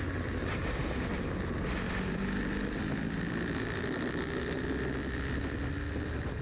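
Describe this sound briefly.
Motorcycle engine running under way with wind rushing past, heard from on the bike.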